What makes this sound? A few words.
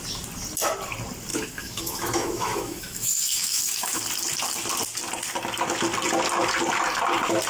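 frying oil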